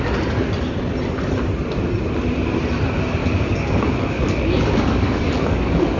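Busy train-station ambience: a steady rumble of crowd noise with background voices and footsteps, and a faint steady high tone coming in about two seconds in.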